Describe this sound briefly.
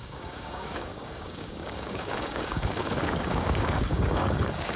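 Electric mountain bike rolling fast over a gravel trail: tyres crunching and the bike rattling over the loose stones, with wind buffeting the microphone.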